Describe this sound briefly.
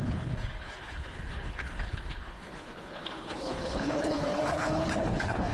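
Kaabo Wolf Warrior X Pro+ electric scooter riding along: wind rumble on the microphone and road noise.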